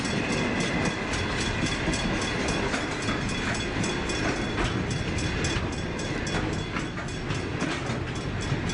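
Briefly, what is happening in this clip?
Container freight train's wagons rolling steadily past: a continuous rumble of steel wheels on rail, with faint clicks over rail joints and a thin high whine from the wheels running through it.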